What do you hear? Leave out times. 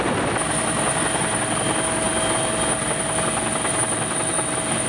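Helicopter turbine engine and rotor running steadily, heard loud from inside the cabin with the door open: a dense rushing noise with a steady high whine over it. The balance of the noise changes abruptly a few times.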